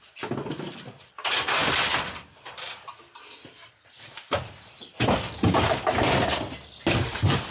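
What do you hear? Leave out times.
Irregular knocks, scrapes and clatters of office chairs and other junk being moved about in a van's cargo area.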